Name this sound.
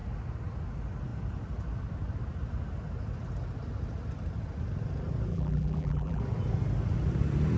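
traffic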